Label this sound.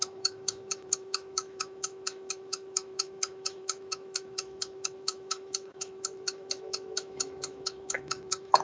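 timer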